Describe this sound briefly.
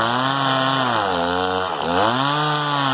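STIHL MS 260 50 cc two-stroke chainsaw running at high revs while cutting a log. Its pitch sags and recovers several times as the chain loads up in the wood and the throttle is eased and reopened.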